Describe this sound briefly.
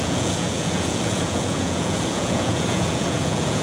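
Steady rushing hiss of a continuous stream of bulk coal pouring into a ship's cargo hold, with a low machinery hum underneath.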